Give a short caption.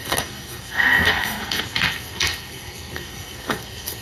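Tarot cards handled on a table: a string of sharp taps and clicks.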